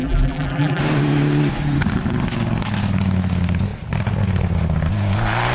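Rally car engine running hard at high revs. Its pitch holds, then drops with a gear change about one and a half seconds in and again about three and a half seconds in, with a brief dip in level, then climbs as the car accelerates.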